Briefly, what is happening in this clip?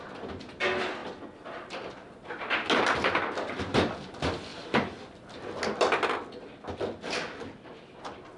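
Table football being played: the ball clacking against the plastic players and knocking around the table.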